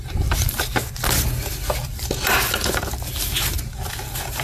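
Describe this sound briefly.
Scattered clicks and scrapes of a large wrench working a plastic nut loose on the stop-switch wiring in an outboard's lower cowling.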